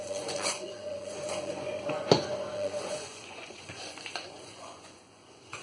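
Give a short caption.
Kitchen knife chopping parsley on a plastic cutting board in a few strokes.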